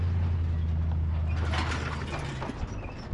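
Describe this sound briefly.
A steady low machine hum.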